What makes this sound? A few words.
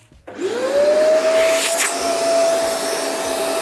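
vacuum cleaner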